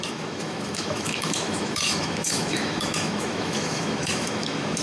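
Metal spoon clinking against a bowl of soup as it is scooped: about ten sharp, irregular clinks, the loudest about two seconds in.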